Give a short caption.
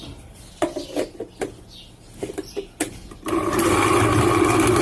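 A few knocks and scrapes as a pan is emptied into a steel grinder jar and the lid put on.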